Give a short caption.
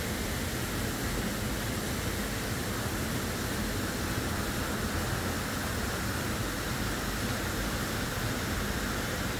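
Steady rushing roar of falling water in a rocky gorge.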